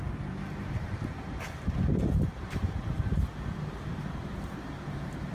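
Wind buffeting the microphone in loud gusts about one and a half to three seconds in, over a steady low hum.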